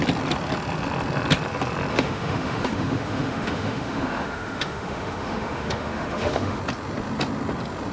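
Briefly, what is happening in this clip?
Full-size steam train rolling past.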